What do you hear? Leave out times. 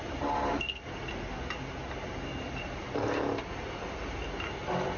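Metal rods clinking as they are handled and set into holes in a steel rotary table: several sharp clicks and a few short louder clatters, over steady factory machine noise.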